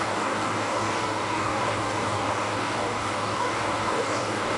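Puffball mushroom slices sizzling in butter in a frying pan, over a steady motor hum. The sound drops in level about four and a half seconds in.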